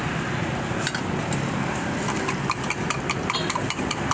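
Street-stall cooking noise: a steady low rumble with light metal clinks of a utensil against stainless steel cups, coming a few times a second in the second half.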